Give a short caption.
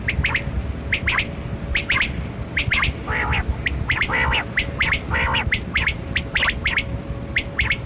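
Rain quail (black-breasted quail, 'kali kirak') calling.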